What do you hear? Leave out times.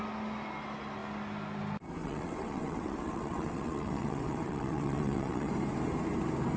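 Helicopter running, heard from a distance as a steady mechanical drone.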